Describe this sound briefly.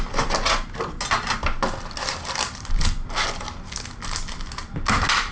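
Trading card boxes and foil card packs being handled and opened: irregular crinkling, rustling and tearing.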